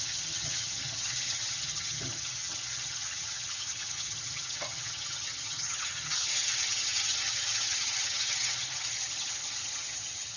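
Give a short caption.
Chicken pieces sizzling steadily in spice paste in a ceramic-coated frying pan, with a spatula stirring and scraping against the pan in small clicks.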